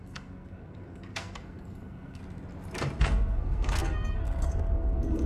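Keys clicking and rattling in a door lock, a few separate clicks and then a short metallic rattle a little after three and a half seconds in. A deep low rumble sets in about three seconds in and holds under it, with a faint steady tone above.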